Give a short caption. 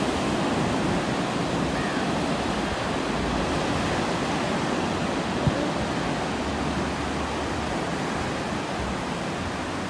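Steady rush of small waves breaking and washing up a sandy beach, an even hiss without a break.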